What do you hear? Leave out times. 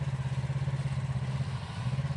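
ATV engine running at low speed, its pitch rising and falling as the throttle is worked on and off over rocks.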